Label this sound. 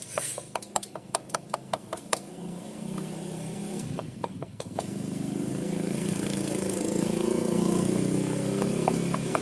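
connecting rod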